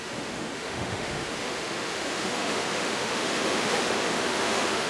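Steady rush of wind and of sea water sweeping along a moving cruise ship's hull, heard from the open deck. It fades in at the start and grows slightly louder.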